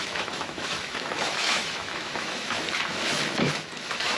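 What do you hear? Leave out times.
Clamshell rooftop tent being opened by hand: irregular knocks and clunks from its hard plastic shell and frame.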